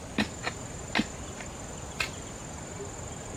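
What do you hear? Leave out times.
A long-handled digging tool striking stony soil with hard, sharp knocks.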